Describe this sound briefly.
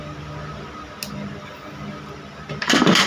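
Hand tools clicking and clacking while a red electrical wire is stripped.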